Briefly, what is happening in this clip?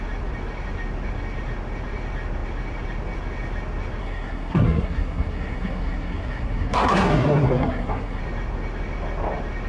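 Bowling ball released onto the lane with a sharp thud.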